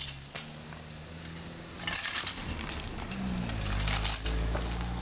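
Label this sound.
shovel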